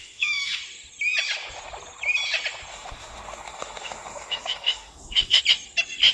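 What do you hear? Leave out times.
Waterbirds calling.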